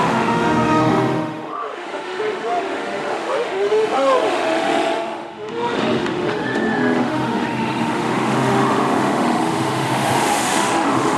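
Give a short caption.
Engines of the event vehicles, a school bus among them, running and revving as they drive the track, mixed with shouting and voices from the crowd. The sound drops out briefly several times.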